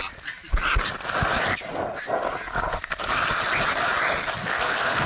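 Scraping and rustling of clothing and gear rubbing against cave rock as a caver crawls through a tight passage, with a few dull knocks about half a second in.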